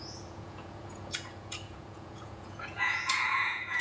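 A loud, steady pitched call about a second long near the end, after a couple of light clicks of a spoon and chopsticks against the dishes.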